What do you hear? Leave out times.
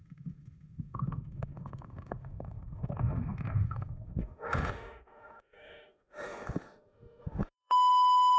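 Muffled low rumbling and gurgling of water heard through an underwater camera.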